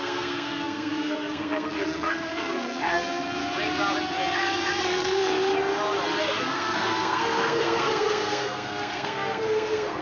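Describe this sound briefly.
Dirt-track race car engines running hard as a pack laps the oval.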